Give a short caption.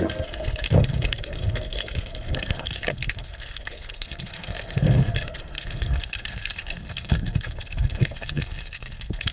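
Underwater sound of a freediver going down.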